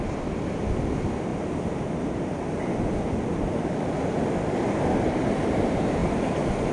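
Steady rushing of ocean surf, with wind rumbling on the microphone.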